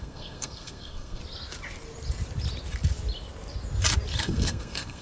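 A garden spade digging into loose soil, the blade cutting and scraping through the earth in strokes, the loudest about three and a half seconds in. Small birds chirp in the background.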